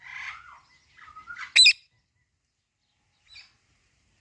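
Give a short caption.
Female Alexandrine parakeet calling.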